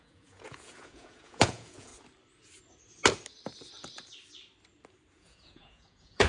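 Axe chopping firewood on a chopping block: three sharp strikes of the blade into the log, the second about a second and a half after the first and the third about three seconds later.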